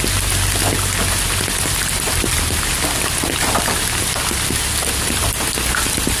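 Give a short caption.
Steady rain falling, with a constant hiss and many individual drops ticking sharply.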